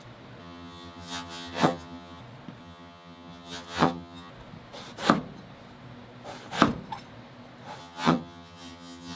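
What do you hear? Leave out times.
Kitchen knife cutting eggplants on a cutting board.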